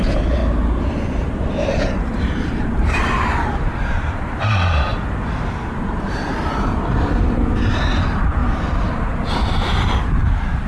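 A rock climber's heavy breathing on the route, a breath every second or two, over a low rumble of wind on the microphone.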